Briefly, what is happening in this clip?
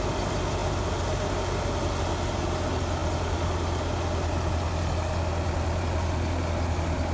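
Tractor-driven wheat thresher running steadily while threshing.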